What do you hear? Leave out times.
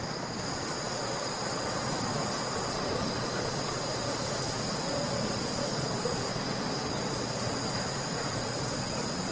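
A chorus of insects singing outdoors.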